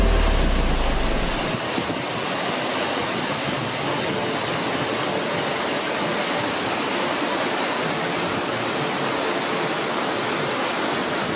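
Artificial rock waterfalls cascading into a pond, a steady rushing of falling water. A deep low rumble under it stops about one and a half seconds in.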